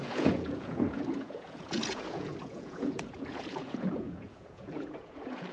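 Sea water sloshing and slapping against the hull of a small fishing boat in irregular surges, with a sharp click about three seconds in.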